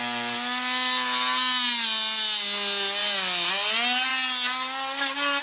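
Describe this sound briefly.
Handheld corded electric saw cutting through deer skull bone at the antler base: a motor whine that sags and wavers in pitch as the blade bites into the bone.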